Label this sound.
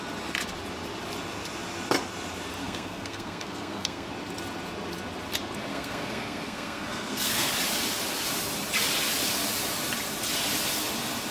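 cookware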